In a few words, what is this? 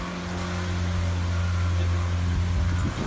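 boat motor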